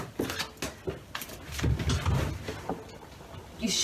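A deck of tarot cards being shuffled by hand: a run of quick, light card clicks for the first second or so, then a dull low thump about two seconds in, the loudest sound.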